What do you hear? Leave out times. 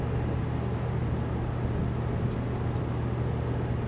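Steady low machine hum, like a fan running, with a few light clicks and taps as metal engine parts and timing chain are handled on the bench.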